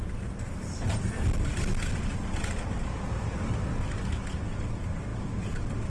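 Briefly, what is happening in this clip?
Hyundai New Super Aerocity city bus driving on the road, its engine and road noise heard from inside the cabin as a steady low rumble.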